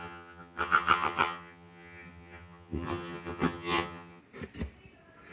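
Plastic clicks and knocks from hands handling the detergent drawer of a Miele W Classic front-loading washing machine: a quick run of sharp clicks about half a second in, then heavier knocks a couple of seconds later.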